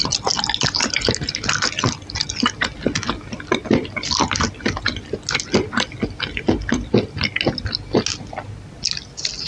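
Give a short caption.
Close-miked chewing of soft gummy jelly candies: wet, sticky mouth clicks and smacks in an irregular stream.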